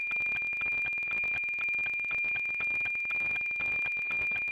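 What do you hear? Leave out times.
NOAA-19 weather satellite APT image signal on 137.1 MHz, FM-demodulated by a software-defined radio.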